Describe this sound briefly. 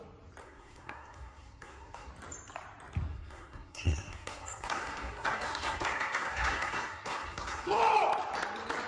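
Table tennis rallies: the ball clicking back and forth off the bats and the table in quick exchanges, with voices in the hall.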